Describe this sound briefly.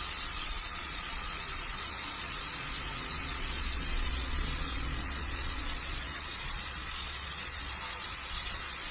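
Butter and chopped garlic sizzling in hot oil in an aluminium wok as they are stirred with a spatula.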